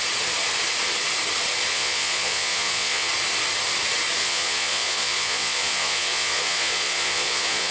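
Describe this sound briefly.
Countertop blender running steadily at speed, grinding a dry mix of seeds (sesame, pumpkin, dill, linseed) and powder in its plastic jar.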